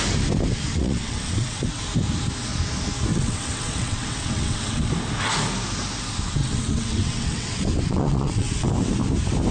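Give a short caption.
Wind buffeting the microphone.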